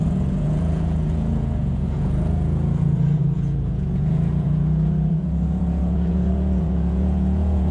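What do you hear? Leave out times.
Polaris RZR side-by-side engine running at low speed while crawling a rocky trail.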